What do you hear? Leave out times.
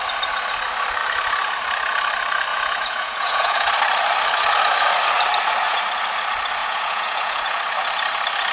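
Diesel tractor engine running steadily under load as the tractor puddles a flooded paddy field on cage wheels.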